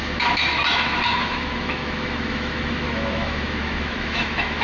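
Metal clinks from a steel engine stand as its locking pin is set and the mounting head is handled: three or four ringing clinks about half a second to one and a half seconds in, then quieter handling noises. A steady low hum runs underneath.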